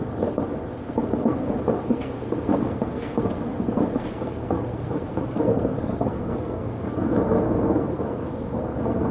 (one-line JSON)
{"title": "Cologne - Fireworks in the distance", "date": "2009-08-06 22:54:00", "description": "Hearing fireworks in the distance - sounds like distant canons of a civil war - spooky!", "latitude": "50.97", "longitude": "6.95", "altitude": "49", "timezone": "Europe/Berlin"}